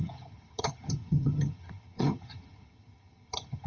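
A few sharp clicks at irregular times, the loudest about two seconds in, with faint low sounds between them.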